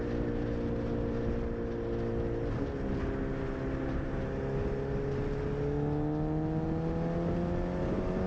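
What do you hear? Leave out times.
Motorcycle engine running at a steady cruise, heard with rushing wind.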